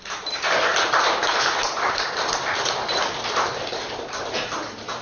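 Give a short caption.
Audience applause.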